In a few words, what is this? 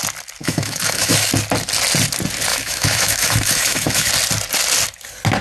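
plastic bag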